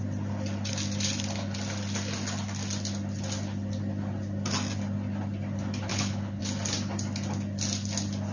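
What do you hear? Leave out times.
Soft rustling and scattered light taps of gloved hands peeling spring roll wrappers apart and spooning filling onto one, over a steady low hum.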